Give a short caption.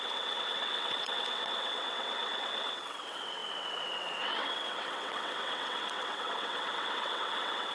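Diesel engine of a harbour workboat running as it pushes a fishing vessel.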